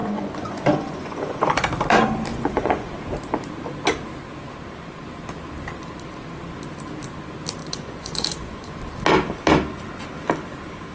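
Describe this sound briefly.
Plastic gear rollers and crank of a hand-cranked sushi rice-forming toy clicking and knocking irregularly as it is turned and presses rice.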